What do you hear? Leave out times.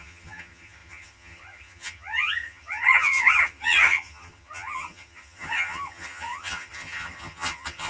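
Two-day-old husky puppies squeaking and whimpering in short, high, rising-and-falling cries.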